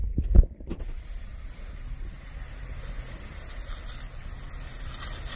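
A few knocks and clicks as a spray tip is fitted by hand, then, about a second in, a softwash spray nozzle opens with a sudden, steady hiss.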